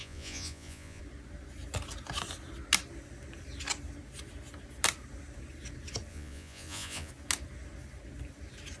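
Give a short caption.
Paper message cards being flipped over and laid down on a wooden table.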